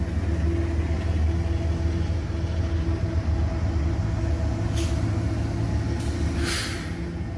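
Diesel locomotive engine running with a steady low drone and a held tone, with two short hisses about five and seven seconds in.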